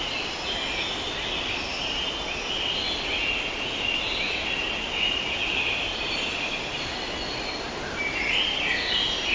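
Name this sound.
birds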